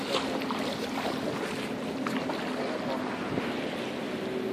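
Shallow sea water lapping at the shore, with wind on the microphone and a boat motor running steadily in the background; a second steady engine hum comes in near the end.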